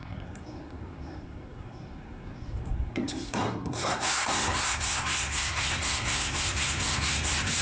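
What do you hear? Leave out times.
A flat brass cross cutout rubbed by hand back and forth on a sheet of sandpaper, smoothing its face: a rasping scrape in rapid, even strokes.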